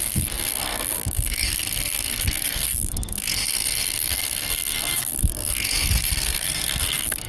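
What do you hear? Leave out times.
Spinning reel being cranked to retrieve a lure.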